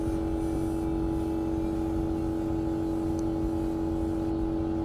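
Compressed-air spray gun hissing as black paint is sprayed onto a motorcycle frame, over the steady hum of the air compressor feeding it.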